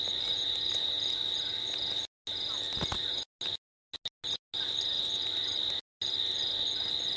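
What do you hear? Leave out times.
Night insects trilling in one steady high-pitched chorus, with a faint pulsing beat above it. The sound cuts out completely for moments, several times.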